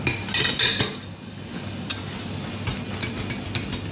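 Wire whisk and glass mixing bowls clinking: a quick cluster of ringing clinks in the first second, then lighter scattered taps as egg is poured into milk and whisked.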